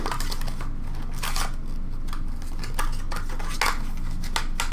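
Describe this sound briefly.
Trading-card box and pack wrappers being torn open and handled, with irregular crinkling and tearing of plastic and paper packaging throughout.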